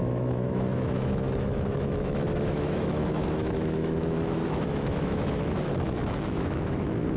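Motorcycle engine running at speed under steady throttle, heard onboard with wind rushing over the microphone; its note eases slightly, then dips and climbs again about six seconds in.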